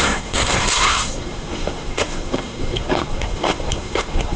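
Biting into a spoonful of bibimbap wrapped in a dry laver (gim) sheet: a dense, crisp crackle of the seaweed in the first second or so, then scattered soft chewing clicks.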